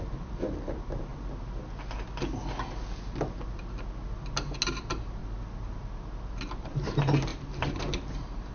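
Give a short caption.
Hand tools working a metal probe bracket: a screwdriver tightening the bracket screw, with scattered metallic clicks and clinks of tools on the fitting and bench.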